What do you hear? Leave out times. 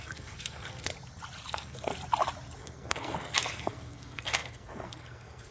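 Shallow creek water sloshing and splashing from wading.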